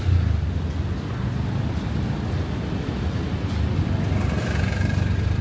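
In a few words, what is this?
rain and traffic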